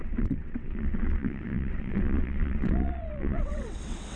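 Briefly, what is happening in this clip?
Big whitewater rapids rushing and crashing over and around a kayak's bow, with splashes and gurgles.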